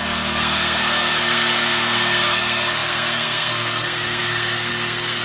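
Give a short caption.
Woodworking machine running steadily, a continuous whir with a low hum, as a wood blank passes beneath its brush guard.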